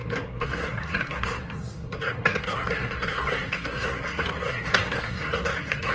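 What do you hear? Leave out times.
Wire whisk beating a milk-and-sugar mixture in a plastic mixing bowl: a fast, steady scraping and clicking of the wires against the bowl.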